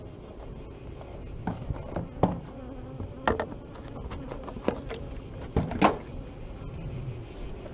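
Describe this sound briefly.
Steady, high-pitched chirring of summer insects, with honeybees humming around the open hives.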